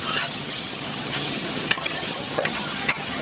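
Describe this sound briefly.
Oyster pancake frying on a flat steel griddle with a steady sizzle, while two metal spatulas scrape and clink against the griddle, pressing and turning the pancake in irregular sharp strokes.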